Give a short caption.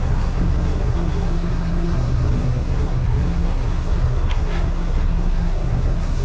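Steady low rumble of the yacht's twin engines idling, with water churning along the hull.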